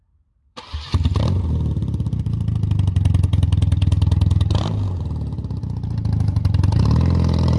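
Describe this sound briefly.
The flat-twin boxer engine of a 1982 BMW R100 motorcycle running and revving loudly. Its pitch sweeps down and up several times.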